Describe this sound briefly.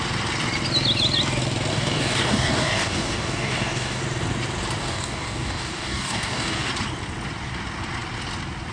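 Dump truck's diesel engine running as it holds its bed tipped and the dirt load slides out.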